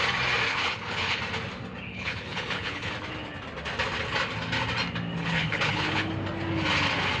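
Ratchet wrench clicking in rapid bursts with short pauses between, undoing the four nuts that hold the rear axle of a Toyota Tamaraw FX to its brake backplate.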